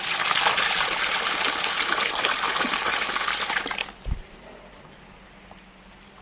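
Water pouring into a plastic basin already holding water, splashing as hands rinse fish innards in it. The flow stops suddenly about three and a half seconds in, followed by a single low thump.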